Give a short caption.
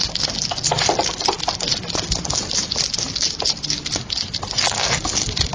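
Hedgehog rustling and scrabbling through dry litter and bedding: faint, dense crackling made of many small clicks.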